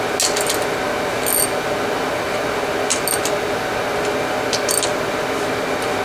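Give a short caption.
Socket ratchet wrench clicking in short bursts of several quick clicks, with pauses between, as the bolts holding the pulsation dampener's liquid chamber are given their final tightening.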